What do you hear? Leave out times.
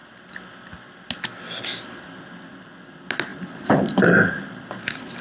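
Computer mouse clicks and key presses: single clicks at irregular intervals, some in quick pairs.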